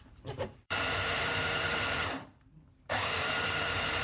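Electric stick blender running on its chopper bowl attachment in two bursts, about a second and a half and then about three seconds with a short pause between, a steady whine over the whir of the blade. It is chopping garlic and shallots with a little water into a paste.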